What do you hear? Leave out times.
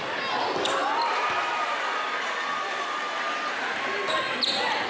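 A basketball being dribbled on a hardwood gym floor, with sneakers squeaking and a crowd talking, echoing in a large gym.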